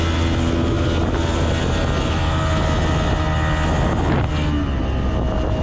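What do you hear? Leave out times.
Speedboat engine running under way, its pitch shifting up and down several times as the throttle changes, over a steady rush of wind and water.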